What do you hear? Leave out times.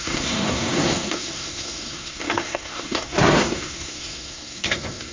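Pork roast sizzling on a hot grill grate over open flame, a steady hiss of fat cooking.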